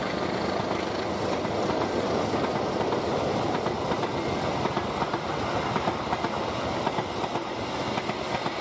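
Stainless-steel passenger train coaches rolling past at speed, a steady rumble of wheels on rail with many rapid, sharp wheel clicks.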